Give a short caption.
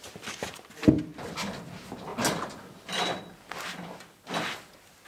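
White pine boards being handled on a sawmill bed.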